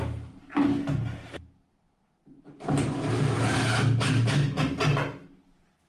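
Cordless drill driving screws into a round vent fan's mount on a ceiling: a short run of the motor, a brief stop, then a longer run of about two and a half seconds.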